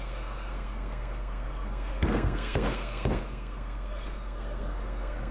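Three quick knocks close together a little before halfway through, over a steady low hum.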